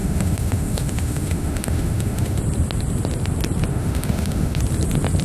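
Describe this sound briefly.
Wood campfire of split logs stacked in a cone, crackling with irregular sharp pops over a low rumble of flame. A steady high-pitched hiss of grasshoppers runs underneath.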